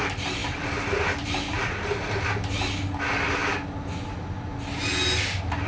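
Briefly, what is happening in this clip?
Huina radio-controlled toy construction machines running: small electric motors and plastic gearboxes whirring in short spells under a steady hum, with clicks and scraping as a wheel loader moves in sand.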